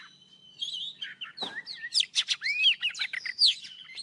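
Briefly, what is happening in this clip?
Oriental magpie-robins, a female and young birds, singing: a string of varied phrases of quick rising and falling whistles mixed with rattling clicks, with short pauses between phrases.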